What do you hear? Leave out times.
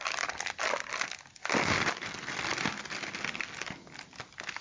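A clear plastic bag being crinkled and squeezed between the fingers, a dense run of irregular crackles.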